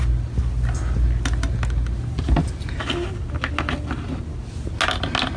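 Light plastic clicks and taps as a fashion doll is handled and set on its clear plastic doll stand, with a sharper cluster of clicks about five seconds in.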